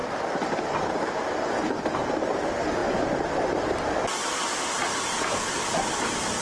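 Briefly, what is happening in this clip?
Isle of Man Railway narrow-gauge steam train running, its carriage wheels clattering over the rail joints.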